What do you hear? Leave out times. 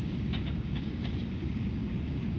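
Airliner cabin in turbulence: a loud, steady low rumble of engine and airflow noise.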